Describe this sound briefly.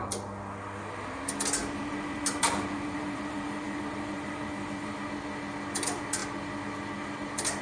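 An Express Lifts lift controller at work: a rapid clatter of relays and contactors pulling in as the lift starts.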